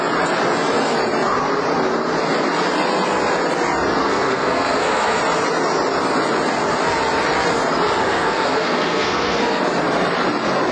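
Winged sprint cars' V8 engines running at race speed on a dirt oval, loud and steady, the engine pitch rising and falling over and over as the cars go through the turns.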